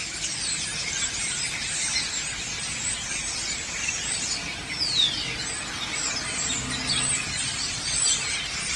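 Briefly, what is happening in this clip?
A dense chatter of many small birds calling at once, made of short, high chirps that fall in pitch.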